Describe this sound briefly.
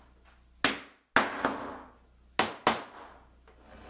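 Wooden blocks and metal bar clamps being handled and set down on a plywood top: a series of knocks and clatters.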